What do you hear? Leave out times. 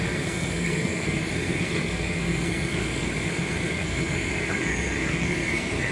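Metro-North M7A electric multiple-unit train humming and rumbling steadily as it moves slowly along the platform.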